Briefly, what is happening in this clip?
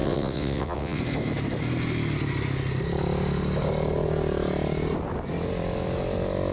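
A 125 cc four-stroke single-cylinder pit bike engine under way, its revs rising and falling again and again as the throttle is opened and closed through the corners.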